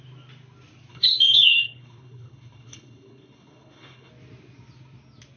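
A bird chirps briefly, a quick burst of short notes ending in a falling note, about a second in, over a steady low hum.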